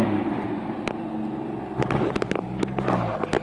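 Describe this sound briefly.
Volvo TL11 4x4 truck engine idling.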